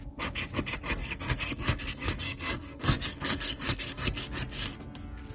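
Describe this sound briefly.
A coin scraping the latex coating off a paper scratch-off lottery ticket in quick, repeated rasping strokes.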